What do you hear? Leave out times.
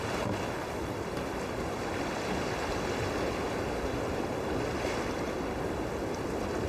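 Steady wash of sea surf.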